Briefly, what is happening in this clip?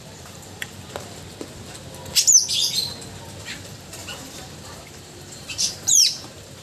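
Male greater green leafbird (cucak ijo) singing.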